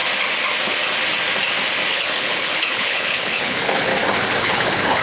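Kioti CS2220 sub-compact tractor's three-cylinder diesel engine turning over and firing on a cold start at −22 °C, a loud, steady noise that starts abruptly just before and holds unchanged.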